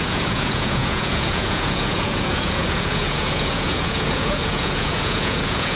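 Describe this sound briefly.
Engine of an old crawler-mounted piling rig running steadily as the machine crawls up onto a low-loader trailer.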